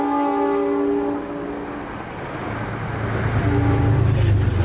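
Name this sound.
train horn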